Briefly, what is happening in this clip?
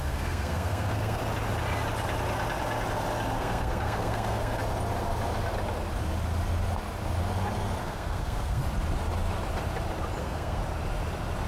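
Heavy diesel earthmoving machinery, a wheel loader and a ten-wheel dump truck, running under load with a strong low rumble that rises and falls as the engines rev.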